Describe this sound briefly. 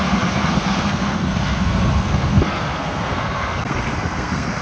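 Claas Lexion 740 combine harvester running as it harvests maize, with wind buffeting the microphone.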